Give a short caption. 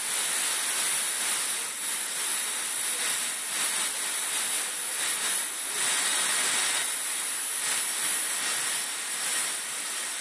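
Laser cutting machine running while it cuts a clear acrylic sheet: a loud, steady airy rush with a constant high-pitched whine on top.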